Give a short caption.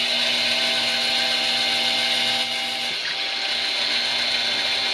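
Benchtop mini metal lathe running with a steady motor whine while the tool cuts the spinning workpiece.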